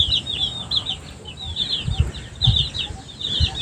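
A flock of young chicks cheeping: many short, high, falling peeps overlapping without a break. A couple of soft low thumps come near the middle.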